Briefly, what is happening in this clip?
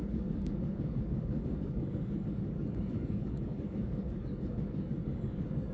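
Seoul Subway Line 1 train running at speed, heard from inside the car: a steady, even low rumble of the train in motion.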